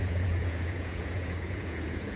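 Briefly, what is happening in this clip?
A steady, low engine-like hum that holds one pitch throughout, with a constant high-pitched buzz above it.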